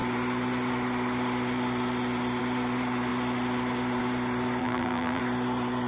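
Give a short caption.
Small single-cylinder petrol engine of a portable power unit running steadily at a constant speed.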